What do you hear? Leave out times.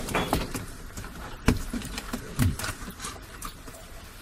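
Scattered small crackles, clicks and rustles of a stuck rubber gasket being pulled off a metal floor panel by hand.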